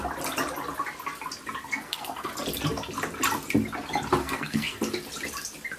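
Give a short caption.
Call ducklings splashing and paddling in a shallow plastic tub of water: an irregular, continuous run of small splashes and water sloshing.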